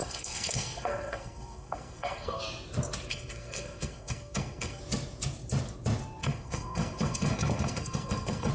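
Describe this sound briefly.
A wooden spoon stirring and pressing cooked greens in an aluminium colander set over a metal pot.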